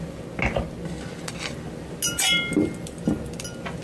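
A few small metallic clicks and clinks as a freshly soldered sterling silver chain is handled and lifted off the soldering block, the loudest cluster about two and a half seconds in with a brief ringing.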